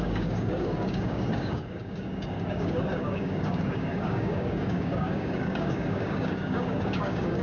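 Boeing 777 cabin at the gate: a steady hum under indistinct passenger chatter, with one sharp thump just under two seconds in.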